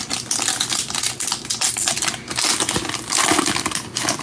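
Foil wrapper of a Panini Prizm trading card pack being crinkled and torn open by hand: a rapid run of crackles, loudest about three seconds in.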